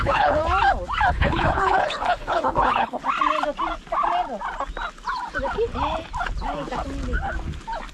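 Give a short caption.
Domestic chickens and ducks calling as a mixed flock feeds on scattered corn: short clucks and quacks overlapping throughout.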